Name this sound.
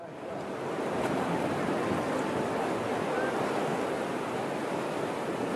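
river rapids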